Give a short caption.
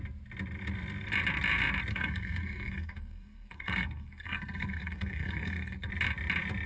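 Wind buffeting the microphone aboard a sailboat under sail.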